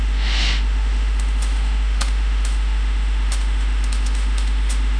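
Computer keyboard typing: faint, irregularly spaced keystrokes as a word is typed, beginning about one and a half seconds in, over a steady low hum.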